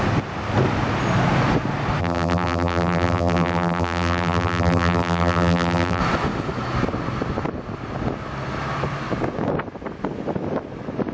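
City street traffic: a truck's engine runs steadily close ahead, over a haze of road noise. It is loudest through the middle, then quieter with scattered clicks and knocks near the end.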